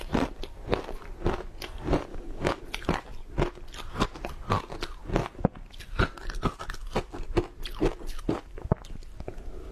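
Frozen matcha ice crunching as it is chewed and scooped with a spoon from a plastic tub: a steady run of crisp crunches, about two a second.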